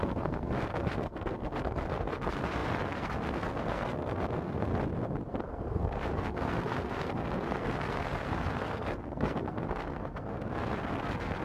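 Steady wind noise on the microphone, with the continuous running of a small boat's engine underneath.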